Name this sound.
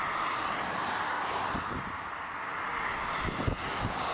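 wind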